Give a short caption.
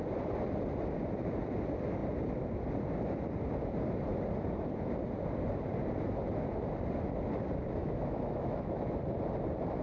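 Motorcycle riding at road speed, heard through a helmet-mounted action camera: a steady, dense rumble of wind and road noise with the engine running underneath.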